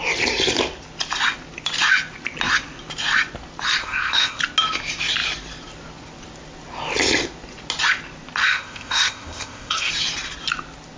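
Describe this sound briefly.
Wooden spoon tapping and scraping against a ceramic bowl as the last of a spicy beef soup (yukgaejang) is scooped up and eaten.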